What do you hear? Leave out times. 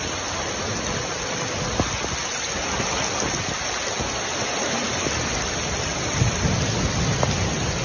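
Heavy rain and rushing floodwater make a continuous noise.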